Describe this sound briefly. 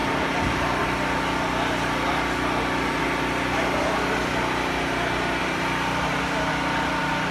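Steady low mechanical hum, several even tones held over a constant background noise, with no change in pitch or level.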